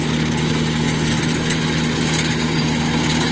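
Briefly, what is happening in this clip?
Kubota DC-105X crawler combine harvester's diesel engine running steadily at harvesting speed, a loud, even hum with a low held drone.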